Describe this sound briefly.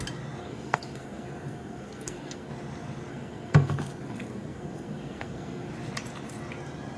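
Raw chicken breasts tipped from a plastic container into a slow cooker's crock and moved about by hand.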